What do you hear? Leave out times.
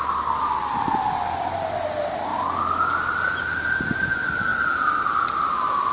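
Siren wailing.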